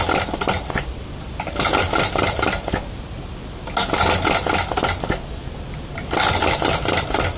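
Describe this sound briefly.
Small vacuum (flame-licker) engine of a Gakken model car being started by hand.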